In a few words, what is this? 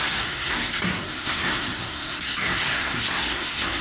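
capsule filling machine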